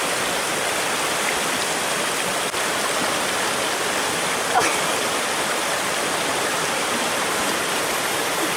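Shallow river running steadily over rocks and boulders in a small rapid, an even rushing of water. One brief sharp sound stands out a little past halfway.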